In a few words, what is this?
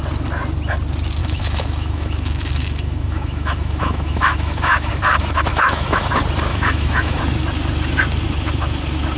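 dog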